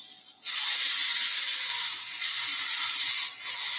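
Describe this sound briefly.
Surgical suction running in the open wound.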